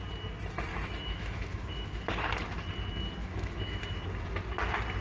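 Fire engine arriving, its engine rumbling low and steady, with a high thin beeping tone sounding on and off. Two sharp knocks stand out, one about two seconds in and one near the end.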